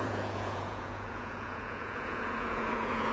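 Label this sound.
car traffic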